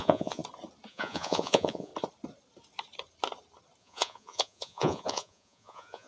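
Plastic appliance parts and a wound power cord being handled and packed back: a run of small plastic clicks and rustles, a louder knock about four and a half seconds in, and a brief squeak of plastic rubbing near the end.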